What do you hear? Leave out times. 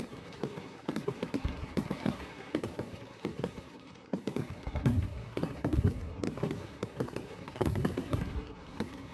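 Fireworks display: aerial shells and batteries bursting in a dense, continuous barrage.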